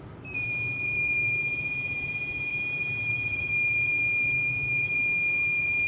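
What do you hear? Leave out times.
Small belt-driven DC motor used as a generator, with a low hum throughout.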